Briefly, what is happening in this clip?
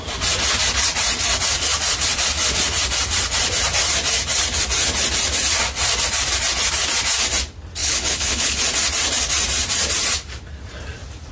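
Sandpaper rubbed by hand across the front edge of a C5 Corvette's composite front fender to sand it flat. It goes in rapid back-and-forth strokes, in about five bouts with short pauses between them.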